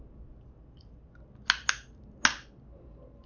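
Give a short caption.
Close-miked eating of snow crab.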